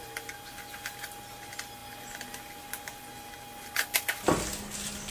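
Fingers picking at and peeling packing tape off a cardboard box: scattered small clicks and crackles, with a cluster of louder clicks about three and a half seconds in. A sudden low thump follows soon after, and a low steady hum sets in.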